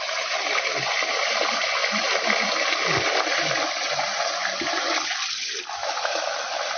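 Water running steadily as a thin stream spilling from a wooden pipe spout, a continuous trickling hiss.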